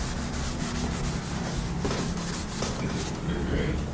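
Chalkboard duster rubbing chalk writing off a blackboard, a steady scrubbing rub.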